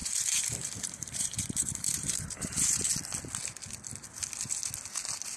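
Paper wrapping of a pack of Bo Peep pyrocrackers being torn open and crinkled by hand, with irregular rustles and crackles.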